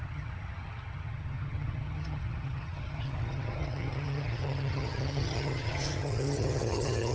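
Outdoor downtown city ambience dominated by a heavy, unsteady low rumble, which grows louder about a second in and cuts off abruptly at the very end.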